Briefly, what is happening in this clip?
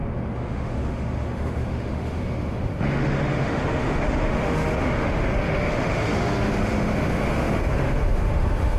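Heavy tow trucks' engines rumbling as they drive slowly past in a line.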